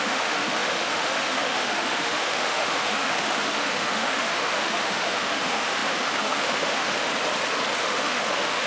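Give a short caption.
Small waterfall pouring over rock and splashing into the pool below: a steady, unbroken rush of water.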